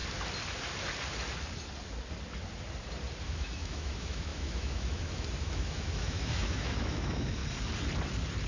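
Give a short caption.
Oil well blowout: oil and gas rushing out of the well under great pressure, a steady heavy rush with a deep rumble and spray falling like rain.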